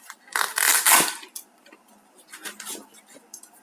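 Fishing pliers drawn out of a black fabric belt pouch and the pouch set down: a loud ripping rustle about a second in, then lighter rustling and a sharp click near the end.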